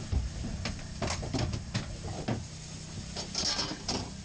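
Scattered knocks and clicks of handling on a fishing boat's deck over a low steady hum, with a couple of short hissing bursts near the end.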